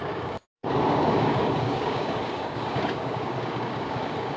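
Steady rumbling, hissing vehicle noise from a semi truck, broken by a brief cut to total silence under a second in.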